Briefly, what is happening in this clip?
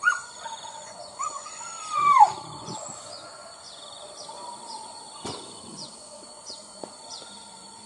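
Hunting dogs whining and yelping in short bursts.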